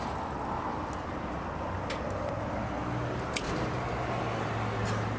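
Gasoline pump filling a truck's fuel tank through the nozzle: a steady rush of flow, with a low hum that comes in about halfway and about four sharp clicks spread through it.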